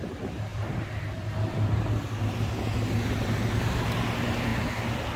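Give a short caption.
Street traffic.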